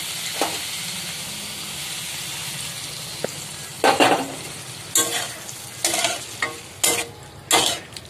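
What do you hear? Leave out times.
Malabar spinach stalks frying in spice paste in a metal kadai: a steady sizzle with frequent sharp scrapes and taps of a spatula stirring against the pan.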